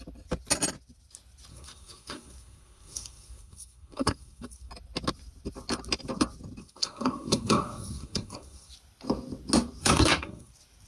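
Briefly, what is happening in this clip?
Spanners and an adjustable wrench working a nut off the metal throwing arm of a clay-pigeon trap: irregular metallic clinks, knocks and scraping of steel tools on metal, with a few louder knocks.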